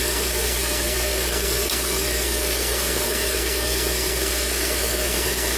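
A steady hiss, with one sharp click about one and a half seconds in as the glass pouring cup taps a metal salve tin.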